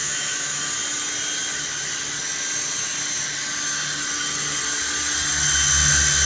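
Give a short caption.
Traxxas DR-1 coaxial RC helicopter in flight: a steady high whine from its small electric motors and twin rotors, rising and falling slightly in pitch.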